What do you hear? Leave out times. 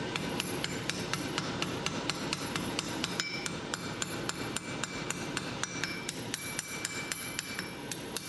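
Blacksmith's hammer striking hot steel on an anvil in a steady run of rapid blows.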